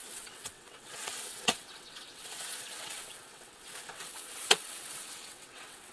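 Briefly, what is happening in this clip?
A digging tool striking hard, frozen ground.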